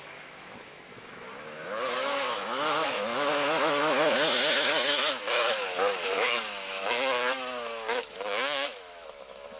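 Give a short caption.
Enduro motorcycle engine revving hard, its pitch rising and falling quickly with the throttle.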